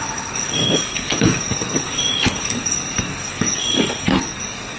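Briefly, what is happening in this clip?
Green paracord being cut with the small spring-loaded scissors of a Leatherman Wave+ multi-tool.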